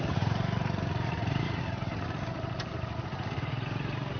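Motorcycle engine running with an even, rapid beat of firing pulses, louder for the first second or so and then steady.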